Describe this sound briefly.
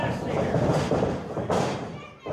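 Crowd voices shouting in a packed hall.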